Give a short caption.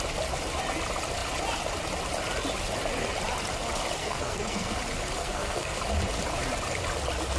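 Shallow creek water running and trickling over rocks in small cascades, a steady rushing babble.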